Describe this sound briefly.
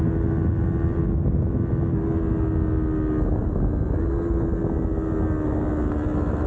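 Kawasaki Ninja 250R's parallel-twin engine pulling through a series of bends, its note rising and falling gently with the throttle.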